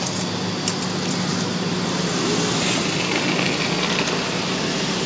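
Audi S8's V10 engine idling steadily, a low even hum, with handling and wind noise on the microphone and a single click about half a second in.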